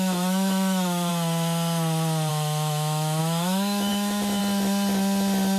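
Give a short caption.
Husqvarna 560 XP, a 60 cc two-stroke chainsaw, running at full throttle while its 18-inch bar cuts through a large beech trunk.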